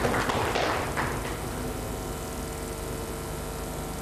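A brief flurry of knocks and taps in the first second and a half, over a steady room hum that carries on after it.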